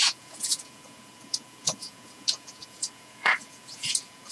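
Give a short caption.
Trading cards and rigid plastic top loaders being handled: scattered light clicks, taps and scrapes of plastic and card, with a few sharper knocks.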